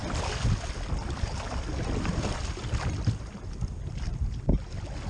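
Double-bladed kayak paddle splashing into the water stroke by stroke, with wind rumbling on the microphone.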